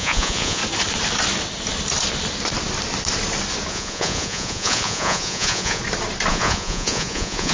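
Scattered light clicks and taps of small animals' claws and feet on wooden decking, irregular, with a few sharper ticks near the start and around two to four seconds in.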